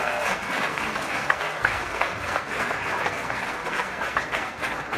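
An audience applauding: many hands clapping steadily together, easing off a little near the end.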